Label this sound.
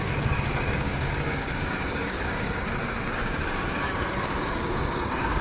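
hoist winch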